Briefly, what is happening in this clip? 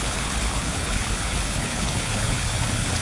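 Steady outdoor background noise: an even hiss.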